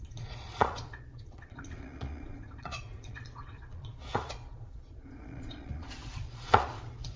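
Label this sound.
impacts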